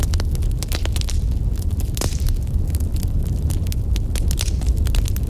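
Kitchen knife cutting vegetables on a wooden cutting board, first green beans and then cabbage: irregular sharp clicks and taps of the blade on the board, with one louder knock about two seconds in, over a steady low hum.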